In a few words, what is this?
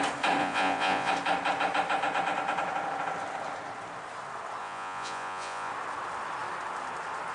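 smoker door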